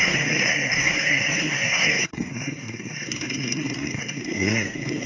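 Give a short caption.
Dirt bike engine running under way, its pitch rising and falling as the throttle is worked, heard from a helmet camera on the rider.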